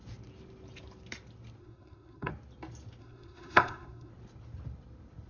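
A chef's knife cutting cucumber and knocking on a wooden cutting board as the seeds are cut out: a few separate sharp knocks, the loudest about three and a half seconds in.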